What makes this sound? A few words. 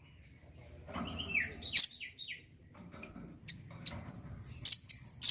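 nuthatch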